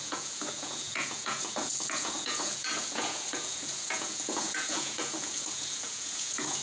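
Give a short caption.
Crushed garlic sizzling in hot oil in a stainless steel pan on a low flame, being sautéed toward light brown. A wooden spatula stirs it, scraping and tapping against the pan in frequent sharp clicks over a steady sizzle.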